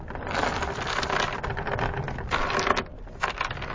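Metal anchor chain rattling and clinking as it is handled by hand, in irregular bursts of link-on-link clatter.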